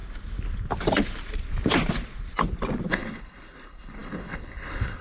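Boots stepping over loose, broken rock: irregular crunching footsteps with sharp clinks of stone, over a low rumble. The steps fade out about three and a half seconds in.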